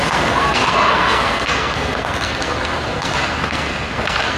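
Ice hockey game in progress: a steady din of rink noise with four sharp clacks of stick and puck, and a voice calling out about a second in.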